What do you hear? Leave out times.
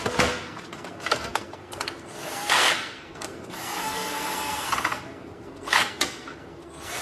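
Cordless drill/driver driving the Phillips screws that hold a car head unit in its metal mounting bracket, in several short runs.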